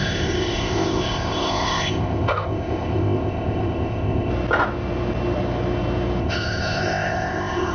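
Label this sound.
jointer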